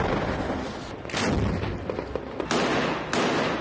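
Gunfire in urban combat: about four loud, sharp reports roughly a second apart, each trailing off in an echo.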